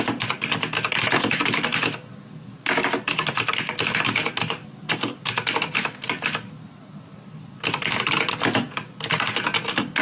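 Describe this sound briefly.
Rapid, continuous clicking like typing on a keyboard, in long runs with a few short breaks.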